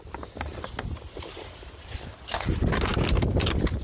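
A printed paper sheet rustling and crinkling as it is handled and pressed flat against a wooden fence post, a dense crackle that grows loud over the last second and a half.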